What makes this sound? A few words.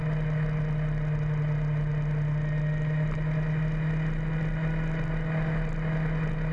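motorcycle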